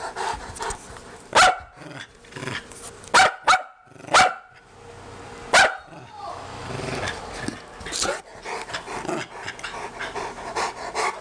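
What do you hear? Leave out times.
A Saint Bernard and a Parson Russell Terrier play-fighting.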